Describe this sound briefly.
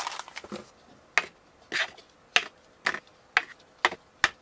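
Small plastic building bricks clattering. Scattered single clicks come first.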